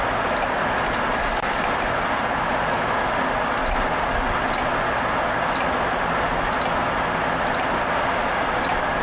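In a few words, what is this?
computer mouse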